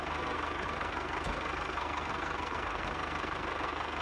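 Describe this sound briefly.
Diesel engine running steadily with a fast, even knocking chug.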